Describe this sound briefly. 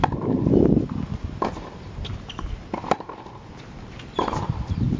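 Tennis rally on a hard court.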